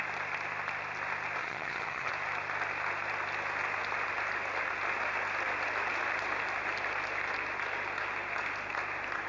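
Audience applauding, the clapping thinning out into scattered single claps near the end.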